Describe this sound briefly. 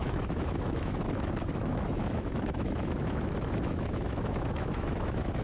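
Steady wind rush on the microphone from a Can-Am Ryker Rally three-wheeled motorcycle cruising at highway speed, with its engine and road noise blended underneath.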